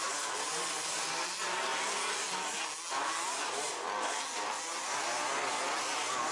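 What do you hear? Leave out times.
Several 1/5-scale petrol RC buggies' small two-stroke engines racing at once, their high buzzing pitches rising and falling and overlapping as they rev up and back off.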